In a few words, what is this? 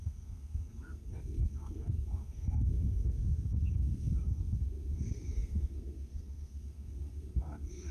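wind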